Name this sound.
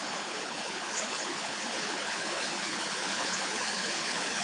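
ambient noise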